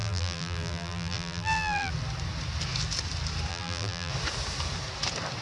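One short, high squeak from a young long-tailed macaque about one and a half seconds in, falling slightly in pitch, over a steady low rumble and scattered soft rustling clicks.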